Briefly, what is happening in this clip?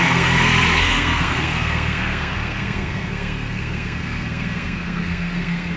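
A motor vehicle passing.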